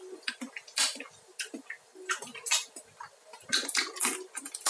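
Sparse small clicks and taps of a metal spoon against the mayonnaise tub, faint and irregular, with the sharpest tap about a second in and a quick run of taps near the end.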